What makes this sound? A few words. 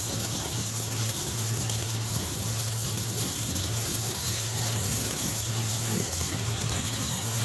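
welding arc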